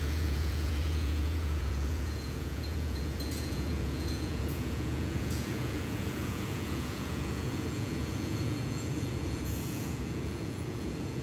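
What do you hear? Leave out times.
State Railway of Thailand express train's passenger coaches rolling past along the platform.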